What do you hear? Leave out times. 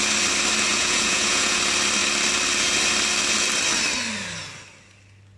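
Electric hand mixer running steadily at high speed, its beaters whisking thin, runny cake batter in a glass bowl.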